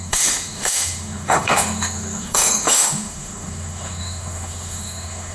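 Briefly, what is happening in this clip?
Hammer tapping the top of a long steel rod set in a bore of a Komatsu PC200-7 excavator's hydraulic control valve block.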